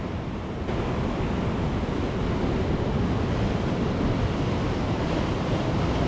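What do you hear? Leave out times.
Ocean surf washing in over rocks, a steady rush of breaking water with wind buffeting the microphone.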